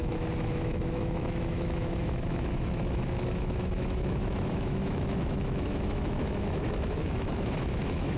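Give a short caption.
Motorcycle engine running at road speed under heavy wind noise on a helmet microphone.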